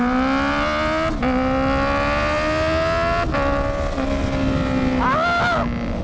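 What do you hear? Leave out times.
Honda CB650R's inline-four engine revving hard through the gears.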